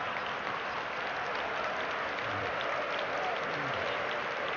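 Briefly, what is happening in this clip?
Large audience applauding steadily.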